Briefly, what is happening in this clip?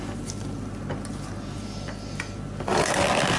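Hand-cranked stainless-steel food mill pressing cooked potatoes through its perforated disc.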